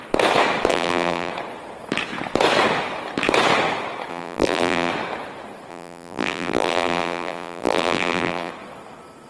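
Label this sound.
firework cake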